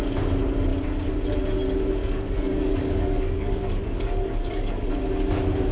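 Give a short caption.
Yenisei 1200 combine harvester's diesel engine running steadily while driving along a bumpy dirt track, heard inside the cab, with scattered rattles and knocks from the machine.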